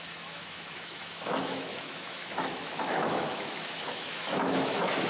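A springboard dive: several knocks from the board, then the splash of the diver entering the water, over a steady hiss.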